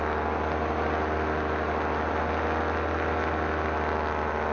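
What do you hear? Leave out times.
Paramotor engine and propeller running steadily.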